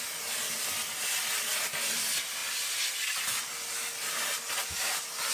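Vacuum cleaner running steadily: a loud rushing hiss over a steady hum, with a couple of low bumps in the second half.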